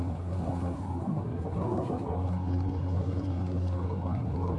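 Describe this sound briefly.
Steady running noise of a Virgin Trains Class 390 Pendolino electric train at speed, heard from inside the passenger coach: a continuous low rumble and hum of wheels on rail, with scattered light ticks from the track.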